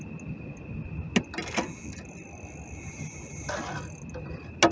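Steady high-pitched trill of night insects, with a few sharp clicks and a brief rattle of fishing tackle being handled; the loudest click comes about four and a half seconds in.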